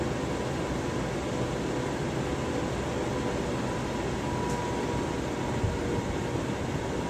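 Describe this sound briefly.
Electric fan running steadily: an even rush of air with a faint constant hum.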